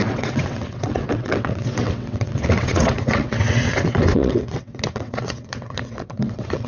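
A sheet of white origami paper crinkling and crackling in irregular small clicks as it is folded and pressed along its creases into a flexagon. A single louder thump about four seconds in.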